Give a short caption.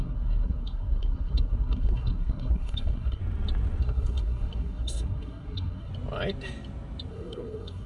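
Car cabin sound while driving.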